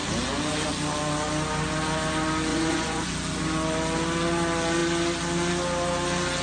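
A homemade high-pressure washer, with a Chinese Honda GX-clone petrol engine, goes under load as the lance opens. Just after the start a loud, steady hiss of the high-pressure water jet sets in. The engine note drops as the spray begins, then climbs slowly while it pulls the pump.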